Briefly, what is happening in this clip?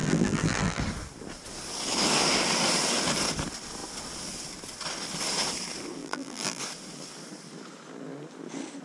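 Skis hissing through deep powder snow in repeated swells, one with each turn, with wind buffeting the camera microphone, heaviest early on. A single sharp knock late on.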